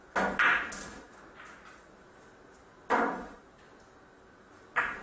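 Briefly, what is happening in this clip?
Carom billiards shot: the cue strikes the cue ball and the balls clack against each other and the cushions.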